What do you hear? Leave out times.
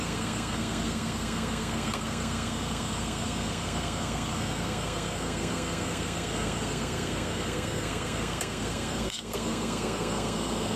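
Engine of a 1934 Mercedes-Benz 500K replica idling steadily while warming up from a cold start, heard from inside the cabin.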